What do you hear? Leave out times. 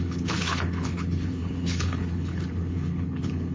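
A fork scraping and picking at a streusel-topped muffin on a paper plate: a few faint scrapes and taps, over a steady low hum.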